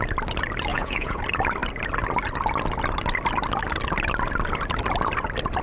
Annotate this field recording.
Hydrophone moves about a weir. Walking Holme